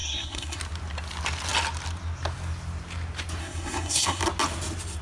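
Knife blade scraping and prying at a polystyrene foam packing insert: a run of scratchy squeaks and rustles, with two sharper, louder creaks about four seconds in. A steady low hum runs underneath.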